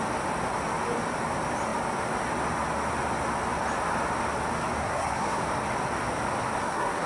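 Steady, even background hiss (room tone) with no distinct sound events.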